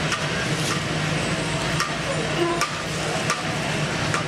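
Street-food stall ambience: a steady low hum under a general street wash, with several sharp clicks and knocks from the vendor's handling at the soup cauldron.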